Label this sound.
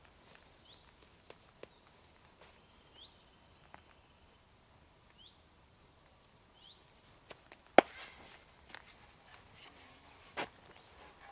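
birds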